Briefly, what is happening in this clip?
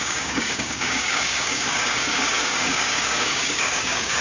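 Hard-surface cleaning wand working a tile floor, with a steady hiss of pressurised water spray and vacuum suction. It dips briefly a few times.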